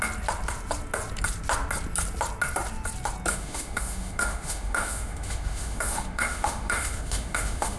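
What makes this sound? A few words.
spoon in bowl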